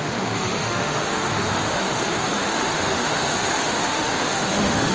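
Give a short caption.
Heavy tropical rain falling steadily, a constant hiss.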